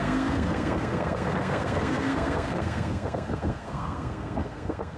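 Mercedes-AMG G63's twin-turbo V8 at full-throttle acceleration in Sport Plus with the exhaust valves open, heard from inside the cabin. The engine note climbs and drops back with each upshift, and a run of sharp exhaust crackles comes near the end as the throttle eases.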